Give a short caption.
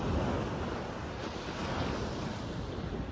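Ocean surf breaking and washing up the beach, a steady rush of noise that swells and eases, with wind buffeting the microphone.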